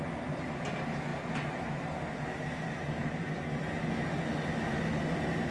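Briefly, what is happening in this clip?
Propane jet burner under a large boil pot, turned up high.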